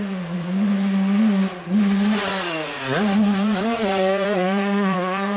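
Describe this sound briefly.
Two-stroke 125 cc motocross bike engines revving hard on a sandy track. The pitch swoops up and down over and over as the throttle is worked through the whoops, with short drops when it is shut off.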